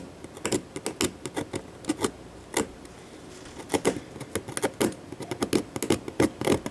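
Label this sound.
metal file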